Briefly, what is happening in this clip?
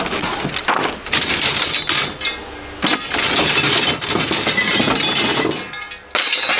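Pieces of scrap steel clanking and clattering as they are handled and dropped onto a pile, a run of separate metal knocks. A few of the hits ring on briefly.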